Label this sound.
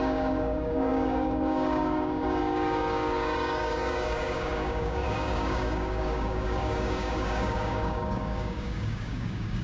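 train horn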